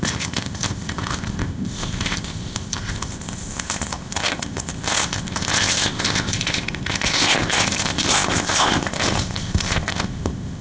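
Plastic wrapper of a Panini Prizm football card pack crinkling and tearing as it is ripped open by hand. It is loudest through the middle stretch, with one sharp snap partway through, then it quiets as the cards come out.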